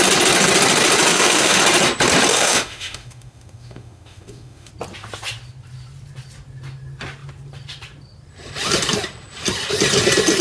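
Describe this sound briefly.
Cordless drill running at speed, its bit boring into the steel of a railroad spike held in a vise, widening the centre hole into a finger ring.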